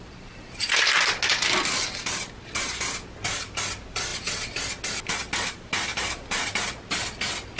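Aerosol can of Baufix 2-in-1 metal protection spray paint spraying: one long hiss about half a second in, then a rapid series of short bursts, two or three a second.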